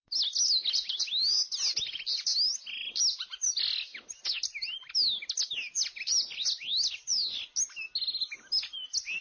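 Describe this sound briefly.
Domestic canary singing in three long bouts of fast trills, chirps and quick rising and falling whistles, high-pitched and dense. The bouts start and stop abruptly.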